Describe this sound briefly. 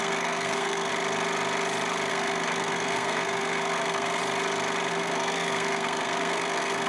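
Film projector running steadily: an even motor whir with a fast, regular clatter from the film mechanism.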